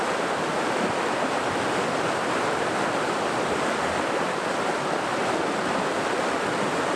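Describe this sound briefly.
River rapids rushing over rocks: a steady, unbroken wash of white water.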